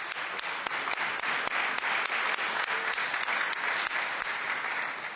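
A large room of legislators applauding, a steady wash of clapping with individual sharp claps standing out above it, easing off at the very end.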